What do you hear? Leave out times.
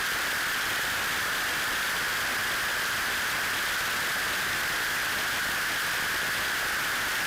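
Steady, loud rushing hiss of wind noise on a motorcycle-mounted camera at highway speed, with no engine note coming through.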